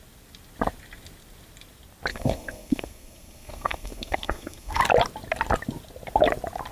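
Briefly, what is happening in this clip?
Underwater handling noise: irregular scrapes, rustles and knocks as a mesh catch bag and a plastic bag are handled close to the camera housing.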